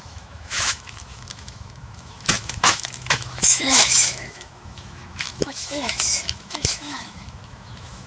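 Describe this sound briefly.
Footsteps scuffing and crunching over dry leaves and dirt.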